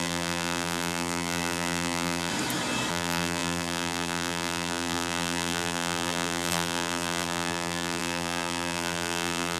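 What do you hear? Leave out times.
Steady whirring hum of an industrial guillotine paper cutter running.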